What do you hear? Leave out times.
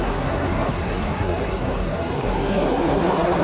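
Steady apron noise of an airliner parked at the gate and its ground equipment.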